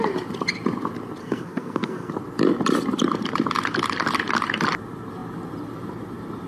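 A tennis ball is struck hard with a racket at the start, ringing out sharply. About three seconds in comes a couple of seconds of knocks and clatter mixed with voices, which cut off abruptly; a low steady outdoor background follows.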